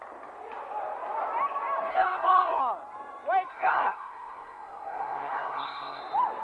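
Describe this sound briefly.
Basketball shoes squeaking on a gym floor during play: a string of short, sharp squeaks that swoop up and down in pitch, over a steady background of gym noise.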